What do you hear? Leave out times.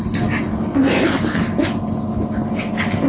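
Small dog growling and snuffling in play as she shakes and drags a plush teddy toy across carpet, in short irregular bursts.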